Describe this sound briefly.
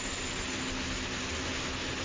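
Steady background machinery: a constant low hum under an even hiss, with a faint high whine early on.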